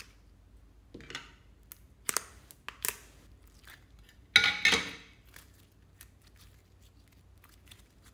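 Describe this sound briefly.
Sharp clicks and snaps of a plastic slime container being pried open.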